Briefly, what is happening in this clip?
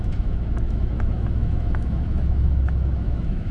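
Inside a city bus: the engine rumbles steadily at idle while the bus waits at a signal.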